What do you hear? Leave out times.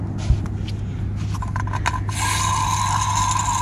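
Water hissing through the partly opened valve of a pool pressure-test rig as it fills an empty plumbing line.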